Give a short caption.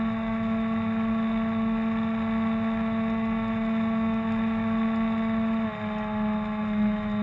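A radio-controlled model tug boat's drive motor running at steady speed with an even, pitched whine, over water rushing along the hull.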